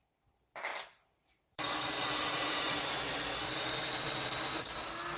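A cordless drill starts suddenly about one and a half seconds in and runs at a steady speed, with a steady whine. It is drilling into the edge of an exterior door.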